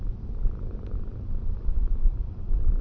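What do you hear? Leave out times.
Domestic cat purring steadily close up while being stroked, a sign that it is content.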